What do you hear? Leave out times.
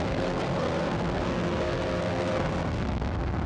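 Bajaj Pulsar RS200 motorcycle running flat out near top speed, a steady high engine note under heavy wind rush on the microphone.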